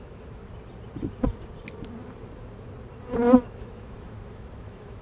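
Honeybees humming steadily around an opened hive as frames are lifted out. There is a light knock about a second in, and a louder buzz about three seconds in as a bee passes close.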